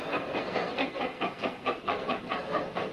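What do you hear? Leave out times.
Norfolk and Western steam locomotive working, its exhaust beating in a fast, even rhythm with steady hiss.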